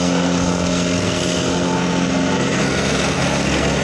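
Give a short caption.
Pressure washer running with a steady hum while its hose sprays water onto a scooter.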